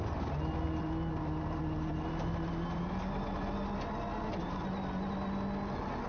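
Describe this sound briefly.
Ford Fiesta R5 rally car's turbocharged four-cylinder engine running hard at speed on a gravel stage, its pitch stepping up and down with gear changes, over a steady rush of tyre and gravel noise.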